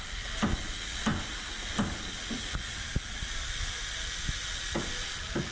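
Steady hiss with a low rumble, and regular soft thuds about every two-thirds of a second, like footsteps on rubble.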